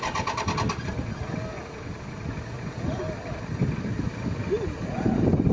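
A vehicle engine starting, with a rapid pulsing in the first second, then running, under indistinct voices.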